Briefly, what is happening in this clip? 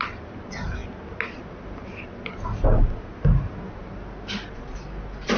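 A person moving about in a small room: scattered sharp clicks and knocks of handling.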